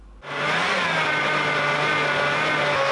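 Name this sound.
blender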